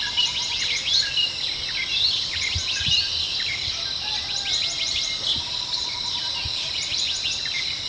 種瓜路4-2號, Puli Township - Birdsong
Crowing sounds, Bird calls, Early morning
Zoom H2n MS+XY
Puli Township, Nantou County, Taiwan, 11 June 2015